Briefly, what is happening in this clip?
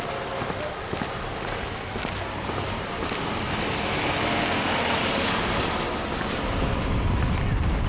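Footsteps on asphalt, walking at a steady pace.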